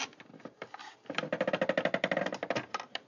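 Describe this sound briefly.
Foot-pedal-driven syringe mechanism of a parts-cleaning station squeaking in repeated strokes, while jets of acetone spray from the needles. There are about six separate strokes.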